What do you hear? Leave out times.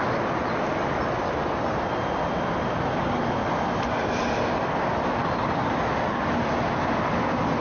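Road traffic passing.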